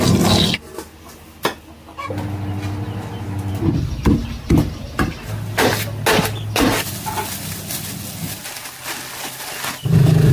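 A wooden pestle pounding in a wooden mortar: six sharp thuds, about two a second. A short hiss comes before the thuds, and a steady low hum starts near the end.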